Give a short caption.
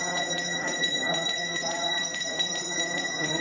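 Brass puja hand bell (ghanta) rung continuously with quick clapper strokes, a steady ringing tone, sounding as the lamp is waved in worship. Voices chant underneath.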